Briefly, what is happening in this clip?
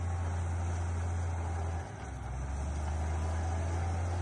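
Heavy diesel earthmoving machinery running hard, a deep steady engine drone whose note drops and picks up again several times, with a few faint knocks.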